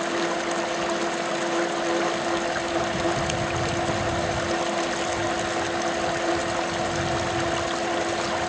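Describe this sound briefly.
Small stream flowing and trickling between snow banks, a steady rushing with a constant low hum underneath.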